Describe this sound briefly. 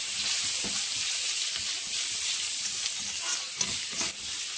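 Onions, ginger-garlic paste and freshly added powdered spices frying in hot oil in a pan with a steady sizzle. A slotted spatula stirs and scrapes the pan, giving a handful of sharp knocks.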